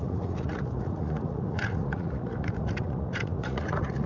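Hot Wheels blister pack and cardboard backing being handled and opened by hand: a few short plastic crackles and clicks, a sharp one at the start and others about two and three and a half seconds in, over steady low background noise.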